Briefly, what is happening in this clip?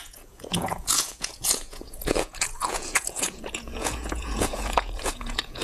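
Close-miked chewing and biting of rice, curry and raw tomato eaten by hand: irregular wet mouth smacks and crunches.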